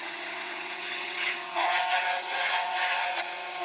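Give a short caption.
Goblin 570 electric RC helicopter with a Scorpion brushless motor spooling up.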